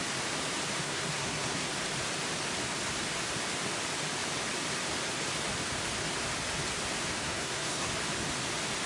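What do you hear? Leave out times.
Small waterfall in full rainy-season flow, water pouring over rocks into a pool: a steady rushing hiss that does not change.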